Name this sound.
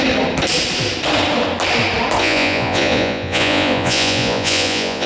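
wooden block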